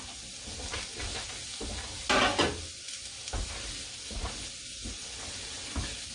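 Wild-game backstrap sizzling steadily as it sears in a very hot stainless steel frying pan, with a brief louder clatter about two and a half seconds in.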